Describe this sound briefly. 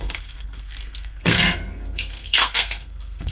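A string of irregular clicks, knocks and clatters of objects being handled.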